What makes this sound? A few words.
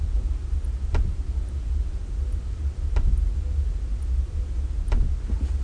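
ticking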